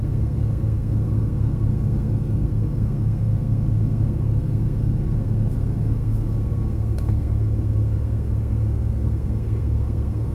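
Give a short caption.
Steady low mechanical hum that does not change.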